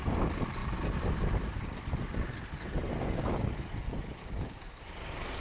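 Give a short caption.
Scania K320UA articulated bus's rear-mounted five-cylinder diesel idling at a stop, a steady low rumble.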